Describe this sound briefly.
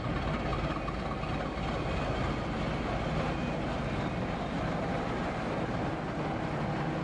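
Class V 65 diesel locomotive's engine running steadily.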